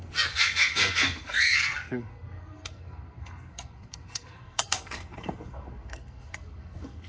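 A chicken calls loudly for about two seconds, a run of quick pulsing notes starting about half a second in. Later come scattered light clicks of metal air fittings being handled.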